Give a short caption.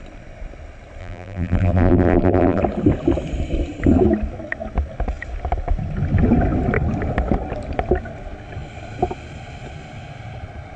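Scuba diver breathing through a regulator underwater.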